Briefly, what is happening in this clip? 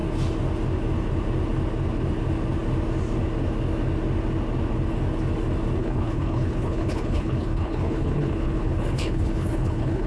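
Isuzu Cubic city bus's diesel engine idling steadily, heard from inside the passenger cabin, with a constant steady hum above the engine note.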